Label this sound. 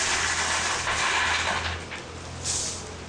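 rain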